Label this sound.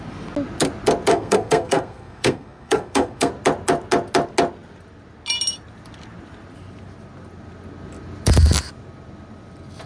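hammer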